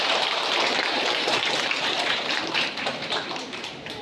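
Audience applauding: a dense patter of many hands clapping that begins to die down near the end.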